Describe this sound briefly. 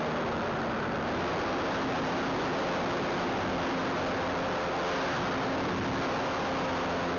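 RC model airplane's motor and propeller with wind rush, picked up by a camera riding on the plane: a loud, steady noise with a faint hum that shifts in pitch as the throttle changes.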